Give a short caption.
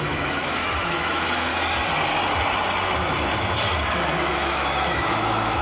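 Diesel truck engine sound from a scale RC heavy-haulage truck's sound module, running steadily at low revs as the truck pulls a loaded low loader, over the even background noise of a busy hall.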